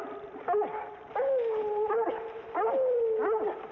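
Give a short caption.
Hunting hounds baying and barking, the cry of dogs hot on a mountain lion's trail. Short yelping barks come in quick succession.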